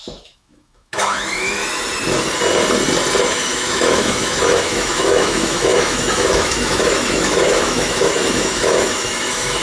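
Electric hand mixer switched on about a second in: its motor spins up with a rising whine, then runs steadily as the beaters work the cookie mixture, with a regular pulse about every two-thirds of a second.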